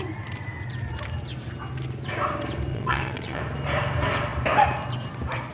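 A dog barking several times in short bursts between about one and a half and four and a half seconds in, over a low steady hum.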